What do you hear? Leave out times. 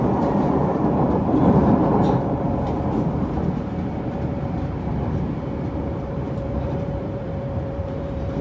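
Interior running sound of a JR Shikoku 8000 series tilting electric train under way: a steady rolling rumble with a constant hum from its Toshiba GTO VVVF traction equipment.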